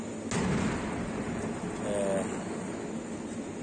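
A single sharp knock about half a second in, the loudest sound here, with a short ringing tail, over a steady low hum.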